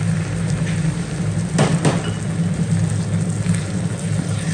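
Thin soy-and-vinegar sauce, just loosened with a cup of water, sizzling softly in a nonstick frying pan of onions and capsicum as it is stirred with a wooden spatula. There are two light knocks of the spatula a little under two seconds in, over a low steady hum.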